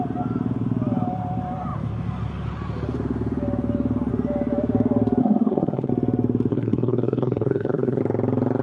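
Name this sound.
road traffic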